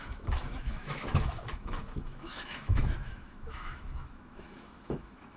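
Irregular thumps and knocks from a person moving about a small room: bare feet stomping on the floor, a chair being knocked, and a body dropping onto a bed, with the loudest thump about two and a half seconds in.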